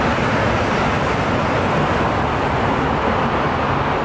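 Steady road traffic noise: an even wash of passing vehicles, with no single vehicle or event standing out.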